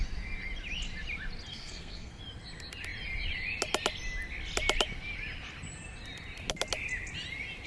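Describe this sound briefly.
Birds chirping and calling continuously over a low rumble.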